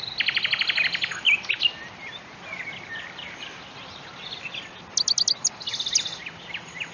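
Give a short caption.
Birds chirping and singing over a steady background hiss, with short scattered calls and three longer rapid trills.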